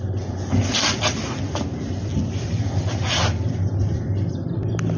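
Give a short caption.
Plastic bag rustling in a few short bursts, over a faint steady low hum.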